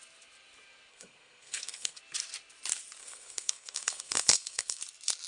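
A paper baseball card pack wrapper being torn open by hand. Quick bursts of crinkling and tearing paper start about one and a half seconds in, after a quiet stretch.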